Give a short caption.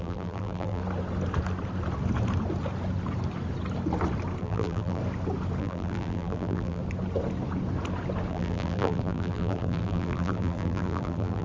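A small fishing boat's motor hums steadily at a low pitch, with wind and water noise and a few light knocks.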